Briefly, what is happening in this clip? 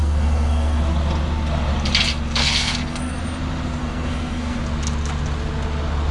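Caterpillar 320 GC hydraulic excavator working, its diesel engine running steadily with its tone shifting slightly as it digs and loads a dump truck. A few scattered knocks and a couple of short hisses are heard.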